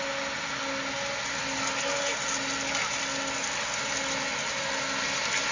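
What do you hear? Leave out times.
Diesel engines of a Shannon-class lifeboat and its tracked launch-and-recovery tractor running steadily, a continuous mechanical drone with a held hum.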